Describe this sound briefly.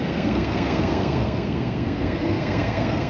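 Class 37 diesel locomotives with their English Electric V12 engines running as a loco-hauled passenger train pulls past and away, with wheels clattering over rail joints and points at a regular beat.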